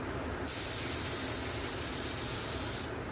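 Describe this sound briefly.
Gravity-feed air spray gun hissing as self-etching primer is sprayed in passes, the hiss starting and stopping with the trigger.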